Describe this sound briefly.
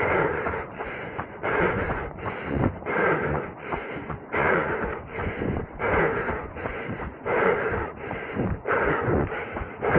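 A runner's hard, rhythmic panting, breath after breath in a steady beat, from the effort of running a hilly course.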